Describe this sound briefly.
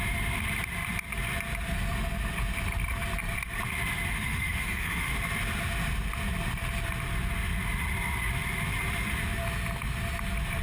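Heavy wind noise on a glider-mounted camera's microphone as a hang glider takes off and climbs.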